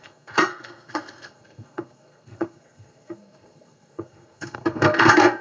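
Handling noise from aquarium tubing and a DIY brush being worked over a stainless steel sink: scattered light clicks and knocks, then a louder cluster of clatter about four and a half seconds in.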